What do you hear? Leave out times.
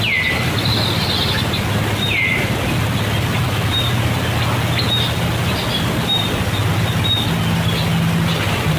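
Outdoor ambience: steady background noise with a low hum, scattered faint high chirps and a few short high whistles that fall in pitch.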